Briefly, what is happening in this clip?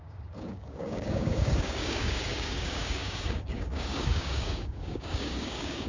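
ClearPlow snow pusher on a hand truck scraping along the asphalt and shoving heavy wet snow as it is pushed forward.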